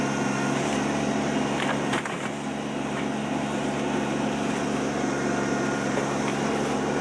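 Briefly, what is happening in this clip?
Kubota mini excavator's diesel engine running steadily under hydraulic load while its bucket rips apart old wooden boards.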